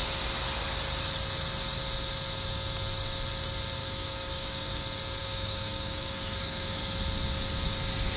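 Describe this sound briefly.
Steady chorus of 13-year periodical cicadas: a continuous high buzz that never lets up. Under it runs a steady electrical hum with a row of evenly spaced overtones, picked up by the VLF loop receiver.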